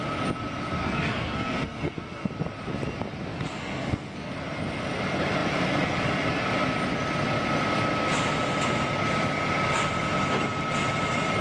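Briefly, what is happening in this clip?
Heavy truck running under load, a dense low engine sound with a steady high-pitched whine over it and scattered knocks and clunks.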